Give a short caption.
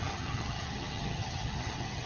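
Hexacopter drone's DJI E2000 motors and propellers running with a steady low hum as it lifts off and hovers low.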